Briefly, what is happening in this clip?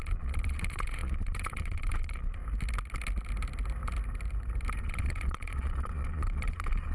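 Heavy, steady low rumble of wind buffeting and trail vibration on a mountain bike rider's action camera, with scattered knocks as the bike rolls over the dirt and stony track.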